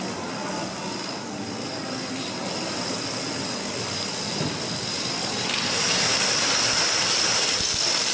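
Dominoes toppling in a continuous clatter, growing louder and brighter about six seconds in.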